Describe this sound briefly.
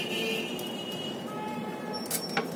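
Handling sounds of a circuit board being fitted into a sheet-metal scale housing.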